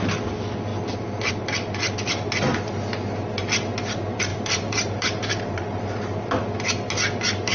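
A knife blade scraping across a floured stainless steel surface, clearing dough, in bursts of quick short strokes with brief pauses between.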